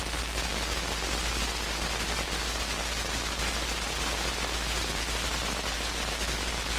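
Steady hiss with a low hum underneath and no other sound: the background noise of an old film soundtrack.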